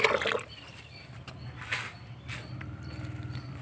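Water splashing onto a pile of dry coconut husk fibres in short bursts, the loudest right at the start and a few smaller ones about two seconds in, as the fibres are wetted to soak before being made into coco peat.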